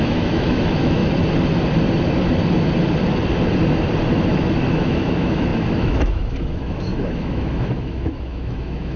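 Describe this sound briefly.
Cockpit noise of a Cessna Citation XLS business jet landing: steady engine and airflow noise on short final.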